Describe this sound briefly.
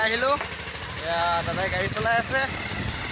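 Motorcycle running as it is ridden, a steady low rumble under a man's voice talking.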